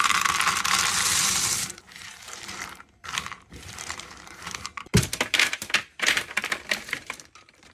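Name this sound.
food preparation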